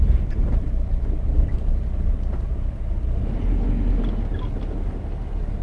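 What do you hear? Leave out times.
Steady low rumble of a boat under way.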